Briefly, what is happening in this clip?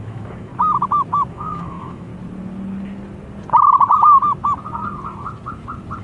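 Zebra dove (perkutut) singing.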